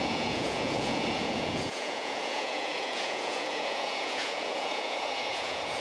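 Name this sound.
freight train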